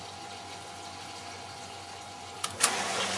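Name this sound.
washing machine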